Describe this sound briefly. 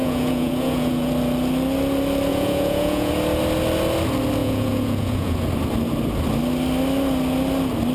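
Onboard sound of a speedway saloon car's V8 engine racing on a dirt oval.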